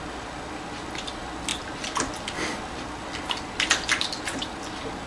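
A kitten splashing and playing in the water dish of a gravity-fed pet water dispenser: scattered small splashes and drips, starting about a second in and busiest around four seconds in.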